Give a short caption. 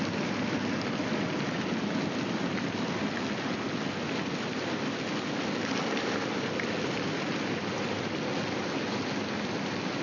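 Rain falling steadily in a storm: an even hiss of drops, with a few sharper drop hits now and then.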